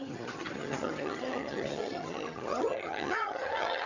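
Audience chatter: many voices talking over one another at once, with no single speaker standing out.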